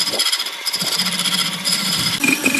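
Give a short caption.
Wood lathe running with a steady hum while a hand-held turning tool scrapes and cuts into the spinning wooden blank.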